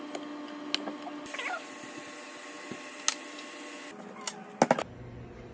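Kitchen tap water running into a pot of raw beef short ribs for a few seconds, over a steady hum, with a few sharp knocks of cookware being handled.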